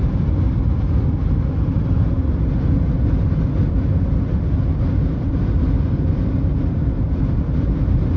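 Steady road rumble and tyre noise of a car travelling at speed, heard inside the cabin, heaviest in the low end.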